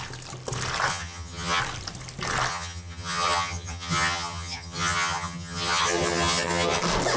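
Hands mixing raw chicken pieces with onion, spices and adjika in a clay bowl: wet mixing strokes about once a second, louder and busier near the end.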